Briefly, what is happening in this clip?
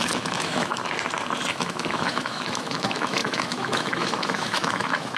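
Spicy crab-and-scallop stew boiling in a frying pan.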